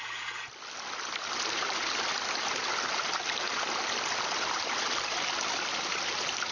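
Rocky mountain stream rushing over and between boulders: a steady rush of water that fades in about half a second in and then holds even.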